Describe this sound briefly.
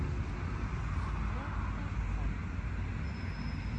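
Steady low outdoor rumble, with faint distant voices.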